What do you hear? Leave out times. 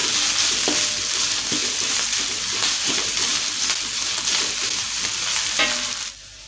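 Sliced green chillies frying in oil with ground spice paste in a wok, sizzling, with a metal spatula scraping and knocking against the pan as they are stirred.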